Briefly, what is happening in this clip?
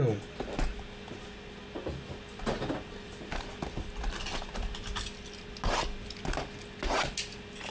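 A Topps Finest cardboard box and its thick chrome trading cards being handled: a scattered string of light clicks, taps and rustles as the box is opened and the cards are pulled out.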